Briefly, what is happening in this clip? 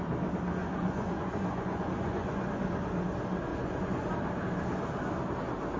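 Steady running noise of a Singapore MRT train heard from inside the car, a rumble of wheels on rail and traction motors.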